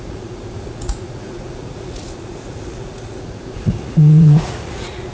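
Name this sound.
phone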